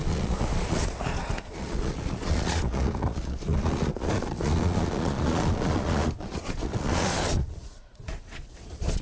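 Packaging being handled and pulled open: scraping, crinkling and knocking. It goes quieter for a second or so near the end.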